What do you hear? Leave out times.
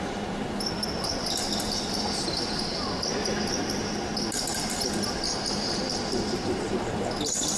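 Fencing shoes squeaking on a metal piste as épée fencers step, advance and retreat: many short high squeaks that rise and fall, with a few dull thumps of feet landing.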